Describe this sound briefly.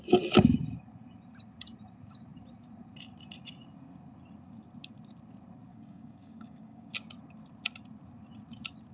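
Great tits in a nest box giving many short, high peeps at irregular intervals over a steady low hum.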